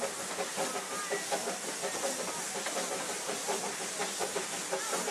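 Darjeeling Himalayan Railway steam locomotive No. 19 under way, heard from an open carriage behind it: a steady hiss of steam with a rhythmic beat of exhaust chuffs and wheel clatter on the narrow-gauge track, about three to four beats a second.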